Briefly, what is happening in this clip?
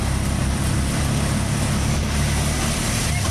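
Auto-rickshaw's small engine running as it drives through traffic, heard from inside the open cabin with road noise.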